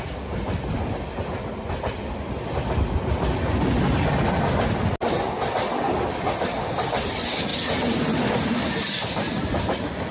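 A passenger train running past on the adjacent track, close to an open coach doorway of a moving train: a steady loud rush of wheels and coaches with irregular rattling. The sound cuts out for an instant about halfway through.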